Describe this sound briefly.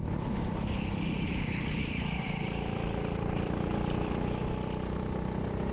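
Go-kart engine running hard.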